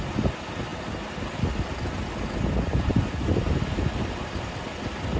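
2007 Volkswagen Touareg V10 TDI running at a standstill, a low steady rumble, with irregular gusts of wind buffeting the microphone.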